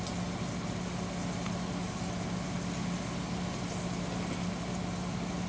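Steady low machine hum, one constant tone over a faint even hiss.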